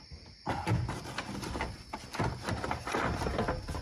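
BMW radiator fan's plastic shroud scraping and knocking against engine-bay parts as it is worked down into place. It starts about a second in with a sharp knock, then comes irregular rubbing and clatter, with another loud knock about three seconds in.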